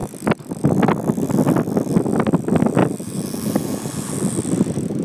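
Wind buffeting the microphone over the rush of rough sea water along a boat's hull, with many irregular knocks and slaps.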